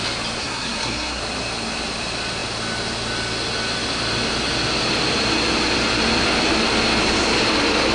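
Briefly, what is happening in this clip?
Hankyu electric train at a station.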